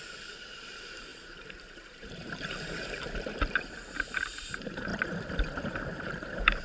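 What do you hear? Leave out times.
A diver breathing through a scuba regulator underwater.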